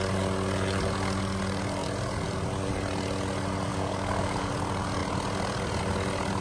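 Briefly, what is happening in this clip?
Hughes 500D helicopter's turbine and five-blade main rotor running loud and steady as it lifts off into a hover and departs.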